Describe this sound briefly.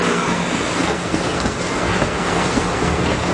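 Amtrak Pacific Surfliner bilevel passenger cars rolling past close by: steady wheel and rail noise over a low hum.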